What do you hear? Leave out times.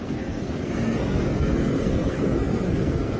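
Engine of a watercraft running at speed, with wind buffeting the microphone and water rushing past.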